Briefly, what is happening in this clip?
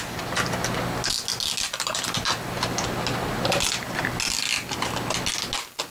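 Fingers picking and peeling at the plastic wrapping on a small cardboard blind-box toy package, giving irregular small scratches, clicks and crinkles.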